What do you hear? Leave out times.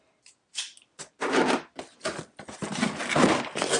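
A taped cardboard box being cut open with scissors and unpacked: tape slit and torn, cardboard flaps pulled open.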